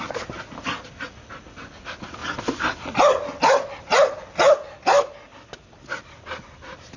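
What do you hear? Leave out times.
Entlebucher mountain dog panting hard and giving short barks while herding a basketball. The sounds come in three quick runs of several at a time.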